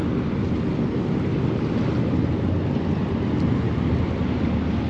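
Wind buffeting the microphone over a choppy sea around a small boat, a steady low rush with no distinct slaps or tones.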